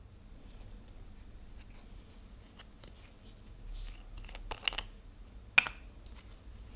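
Plastic liquid foundation tube handled and its cap taken off: faint plastic rustles and light clicks, a few stronger clicks around five seconds in and one sharp click just before six seconds in.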